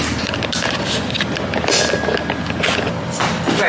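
Handling noise: a string of sharp clicks and knocks with some rustling as the camera is moved and set down and things are packed into a suitcase.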